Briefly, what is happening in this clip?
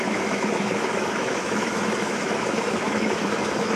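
Steady rush of creek water running past a beaver site, with a small bird chirping faintly a few times.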